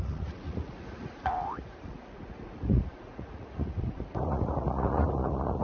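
Wind buffeting the microphone as a low rumble, which gets suddenly louder and fuller about four seconds in. A brief rising squeak comes about a second in.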